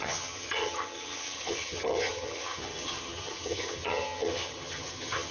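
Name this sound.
frying onion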